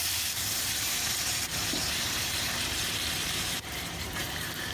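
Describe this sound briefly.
Hot oil and sugar-garlic caramel sizzling in a nonstick pan as whole threadfin bream are laid in. The sizzle is a loud, even hiss that slowly dies down.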